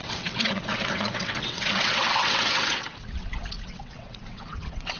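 Ice cubes tipped from a plastic bag into a glass tank of drink, splashing and clattering, loudest about two seconds in. Then a plastic scoop stirs and sloshes the iced drink.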